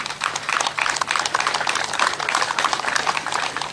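Audience applauding: many quick, irregular claps that begin suddenly and thin out near the end.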